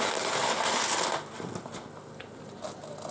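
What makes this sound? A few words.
plastic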